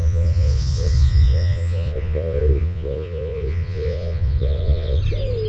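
Birdsong: a pigeon cooing in a run of short repeated notes, with small songbirds chirping and trilling higher up, over a steady low hum.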